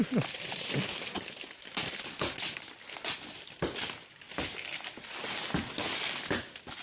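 Dry undergrowth of fronds, branches and leaf litter rustling and crackling, with a string of sharp snaps spaced about half a second to a second apart.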